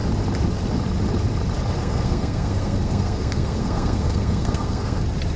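Cessna 172's piston engine and propeller running steadily at low power during the landing rollout, heard from inside the cabin.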